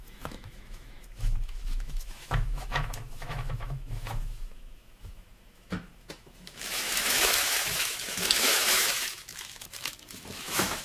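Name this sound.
packaging tearing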